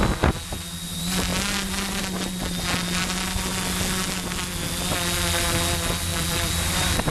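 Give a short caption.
Motors and propellers of a DJI 450-clone quadcopter, heard through the onboard GoPro: a steady hum with a high whine.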